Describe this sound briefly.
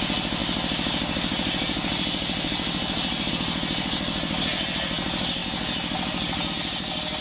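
A circular sawmill blade ripping a coconut log lengthwise, driven by a single-cylinder diesel engine that runs steadily throughout.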